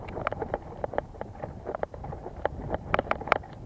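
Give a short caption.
Mountain bike clattering over a rough trail.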